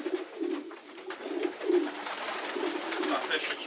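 Racing (homing) pigeons cooing in a loft, a run of repeated low, rolling coos overlapping one another.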